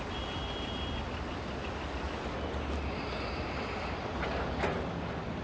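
Steady car engine and street traffic rumble, with a brief sharp noise about four and a half seconds in.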